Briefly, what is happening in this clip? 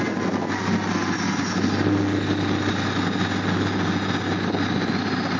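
Steady engine and machinery drone under a wash of wind and water noise as the dinghy is hoisted on its lifting hook.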